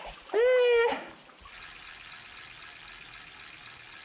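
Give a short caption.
A mountain stream trickling and splashing over rocks, with scattered knocks and scrapes of someone scrambling over the rocks and fallen logs.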